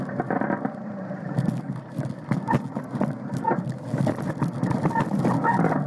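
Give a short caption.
Mountain bike riding over a rough dirt woodland trail: a continuous rumble of tyres on dirt and stones, with many small knocks and rattles from the bike.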